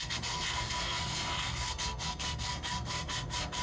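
400-grit sandpaper being rubbed lightly by hand over a glittered tumbler's sealed coat in quick back-and-forth strokes, about five a second. This is wet sanding to knock down the lumps in the sealant before the clear gloss goes on.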